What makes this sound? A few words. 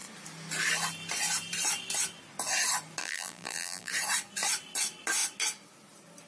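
spoon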